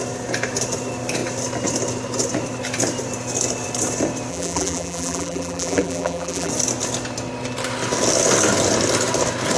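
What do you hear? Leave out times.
Electric hand mixer running, its beaters whipping cheesecake filling in a metal bowl: a steady motor hum with light clatter.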